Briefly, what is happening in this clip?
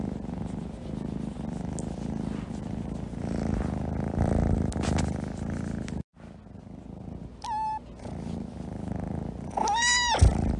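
Domestic cat purring steadily.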